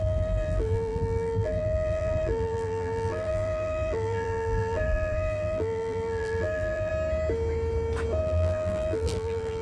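Miniature bosai musen horn loudspeaker sounding a hi-lo two-tone siren: a lower and a higher tone take turns evenly, each held a little under a second, with no pause between them.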